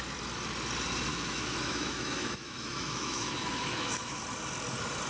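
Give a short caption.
1987 Cadillac Brougham's 307 cubic-inch (5.0 L) V8 idling steadily, heard close over the open engine bay.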